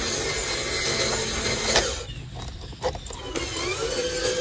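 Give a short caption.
Electric motor and gearbox of a radio-controlled model truck whirring steadily as it drives over grass.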